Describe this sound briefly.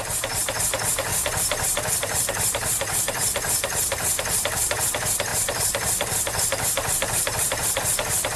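Small oscillating (wobbler) steam engine of a live-steam model paddle steamer running steadily.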